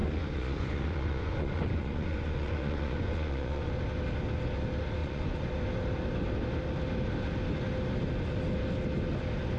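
Yamaha FZ-X motorcycle's single-cylinder engine running at a steady cruising speed: an even drone with no change in pitch.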